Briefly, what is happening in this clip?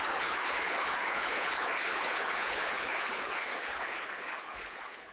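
Audience applauding steadily.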